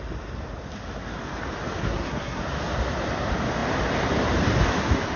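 Atlantic Ocean surf breaking and washing up the beach, the hiss of the wash swelling toward the end. Wind rumbles on the microphone underneath.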